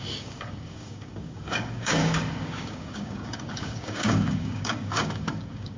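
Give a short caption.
Scattered sharp knocks and clunks as the metal guide plates and clamp lever of a CNC wood lathe's auto-feed hopper are adjusted by hand against the stacked wooden blanks.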